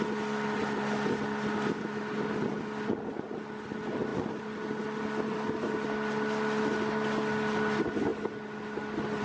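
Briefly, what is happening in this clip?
Small outboard motor on a dinghy running steadily under way, with wind rushing on the microphone.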